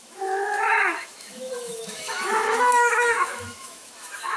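An animal calling: three drawn-out, pitched calls in a row, the second the longest and the third starting near the end.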